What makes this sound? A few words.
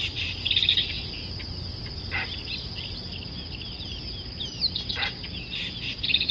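bird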